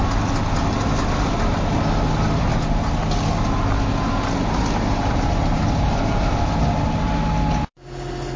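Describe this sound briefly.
A tractor's engine running steadily as it pulls a three-point broadcast seed spreader across a pasture.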